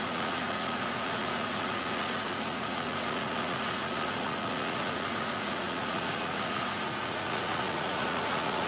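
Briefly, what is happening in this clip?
Outboard boat motor running steadily under way, with a rush of wind and water.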